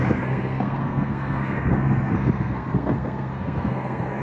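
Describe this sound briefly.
Street traffic: a vehicle's engine and tyre noise swelling and fading as it passes.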